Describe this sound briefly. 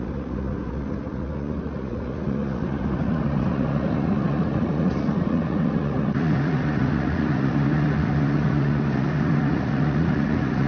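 Steady mechanical drone of commercial kitchen machinery, the conveyor pizza oven's fans and blowers, with a low hum.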